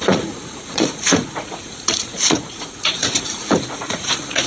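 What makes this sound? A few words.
footsteps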